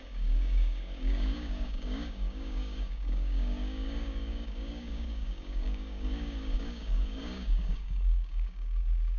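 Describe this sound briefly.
Dirt bike engine revving up and down as it climbs a rocky trail, with clattering knocks from the bike over rocks and a heavy low rumble on the onboard microphone.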